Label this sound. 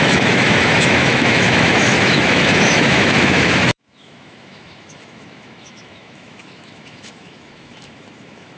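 bell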